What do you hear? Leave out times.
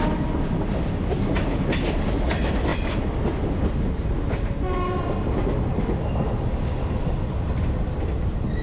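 Train running at speed, its wheels rumbling and clattering on the rails.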